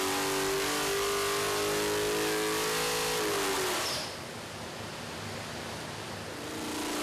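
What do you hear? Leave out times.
Bored-and-stroked 427-cubic-inch LS V8 running naturally aspirated on an engine dyno, making wide-open-throttle pulls.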